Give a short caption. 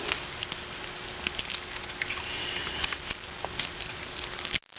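Small knife blade scraping and chipping at the black casing of an old Maytag engine ignition coil, a run of small scratches and clicks as he cuts the coil open.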